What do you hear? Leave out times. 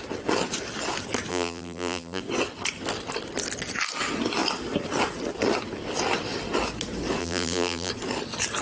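Close-up crunching and chewing of crispy fried chicken: dense crackling bites of the fried coating and wet, continuous mouth sounds.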